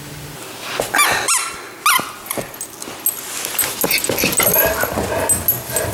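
A dog giving a few short, high yips, then a run of light clicks and scuffling as it plays on a hardwood floor.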